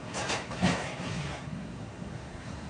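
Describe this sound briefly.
A metal spoon tapping and scraping against a bowl and a porcelain plate as jelly cubes are spooned out and set down: irregular clicks and short scrapes.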